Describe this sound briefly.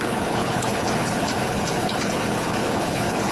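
Spoon stirring and pressing blended broth through a fine-mesh metal strainer: wet scraping with scattered light ticks of the spoon on the mesh, over a steady low hum.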